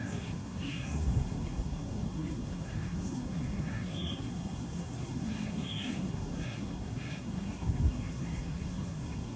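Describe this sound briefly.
Birds chirping and calling in many short, repeated notes, some sweeping downward, over a steady low background rumble.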